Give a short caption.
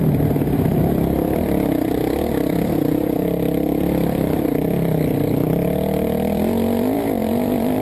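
Dirt bike engine being ridden hard, revving up and down.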